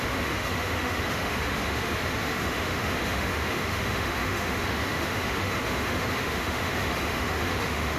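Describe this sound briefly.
Loud, steady engine-room noise of a ship's running diesel generator sets: a constant low drone with a thin steady whine over it, unchanging throughout.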